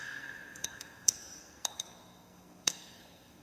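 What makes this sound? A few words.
plinks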